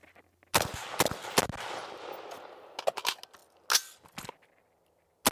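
Gunshots in a timed shooting drill: about six sharp shots at uneven spacing, each trailing off in a ringing echo, with a pause of about a second before another shot near the end.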